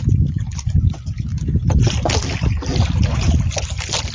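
Water lapping and trickling against a small fishing boat's hull under a continuous low rumble, with scattered rustles and light clicks of hands handling fishing gear.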